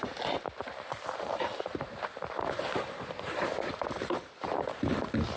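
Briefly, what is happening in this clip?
Small children's plastic snow shovel and broom scraping and knocking on a snowy driveway, with young children's voices chattering throughout.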